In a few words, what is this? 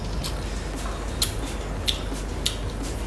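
slurping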